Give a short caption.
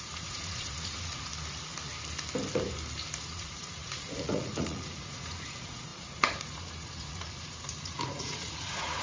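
Sliced red onions sizzling in oil in a stainless steel pot, stirred with a wooden spoon that knocks against the pot.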